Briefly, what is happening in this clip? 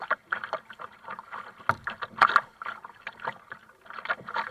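Double-bladed kayak paddle dipping and splashing into the sea stroke after stroke, with water splashing and lapping against the kayak's bow.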